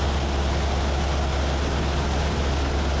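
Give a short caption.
Steady drone of a light propeller airplane's engine and propeller, heard from inside the cabin in flight: a strong, unbroken low hum with steady tones above it.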